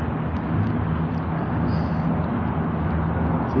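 Small propeller airplane flying overhead, its engine heard as a faint, steady drone.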